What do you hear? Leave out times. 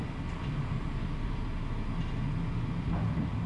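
Diesel train running along the line: a steady low engine drone mixed with wheel-on-rail rumble and occasional faint clicks.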